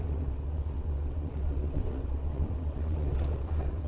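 Passenger train running, a steady low rumble of the wheels and carriage heard from inside the compartment.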